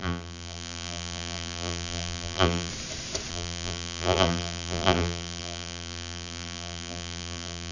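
Ground beef sizzling as it browns in a nonstick frying pan while a silicone spatula stirs it. Three louder knocks of the spatula against the pan come about two and a half, four and five seconds in.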